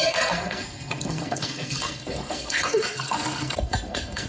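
Metal pots and pans clanking in a stainless-steel sink, loudest twice just after the start, with water splashing as it is poured over the dishes from a watering can. Near the end comes a run of quick, light clicks.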